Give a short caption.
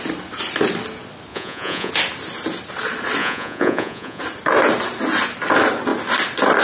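Cardboard box and stacked paperback books being handled.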